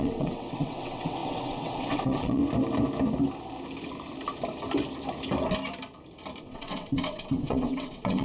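Tap water running into a metal bowl of freshly dyed quills in a stainless steel sink while a spoon stirs and scrapes through them, with many scattered clicks and scratches, rinsing out the loose dye. The water stops about six seconds in, leaving the spoon clicking against the bowl and quills.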